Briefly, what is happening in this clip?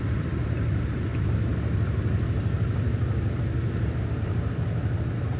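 Steady outdoor ambience dominated by a low idling vehicle engine hum.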